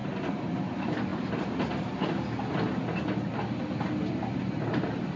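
Traction elevator car travelling upward at speed, heard from inside the cab: a steady low rumble of travel with a few faint clicks.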